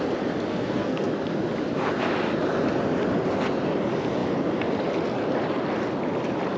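Steady wash of breaking surf and foamy shallow water, with wind buffeting the microphone.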